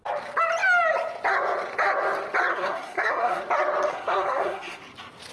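German Shepherd barking in a steady run of about two barks a second, opening with a high, falling yelp. It is guard barking at an approaching decoy while the dog holds its place beside its owner.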